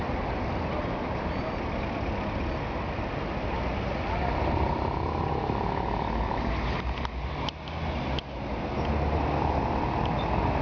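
Steady road traffic and vehicle engine noise, a dense rumble with hiss. About seven and a half seconds in it dips briefly, with a few sharp clicks.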